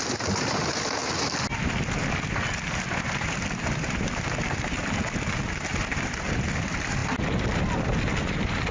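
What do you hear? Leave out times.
Steady hiss of wind and splashing sea water on an open fishing boat at sea.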